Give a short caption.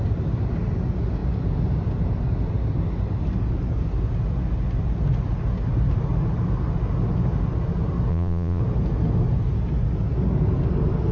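Steady low rumble of tyre, engine and wind noise inside a car cruising at motorway speed.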